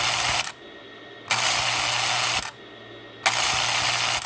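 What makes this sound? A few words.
toy train car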